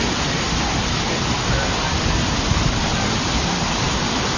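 Steady rushing of water from a FlowRider wave simulator, its pumped sheet of water pouring up and over the ride surface.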